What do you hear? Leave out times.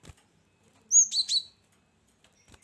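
Caged cinereous tit calling in short bursts of high, down-slurred chirps.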